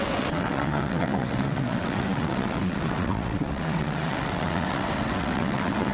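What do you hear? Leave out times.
Muddy floodwater rushing through a street with a dense hiss.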